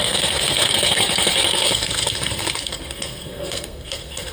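Airsoft gun firing a rapid, even full-auto burst for about two seconds, followed by a few scattered single shots.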